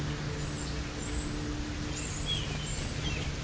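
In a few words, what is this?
engine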